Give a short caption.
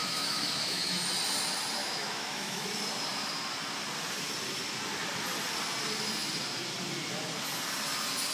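Steady mechanical whirr with a high, wavering whine from a layflat oversize sign's powered lifting mechanism as it raises the sign from flat.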